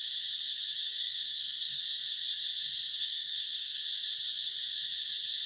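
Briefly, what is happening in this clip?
A loud, steady, high-pitched chorus of calling animals that never breaks.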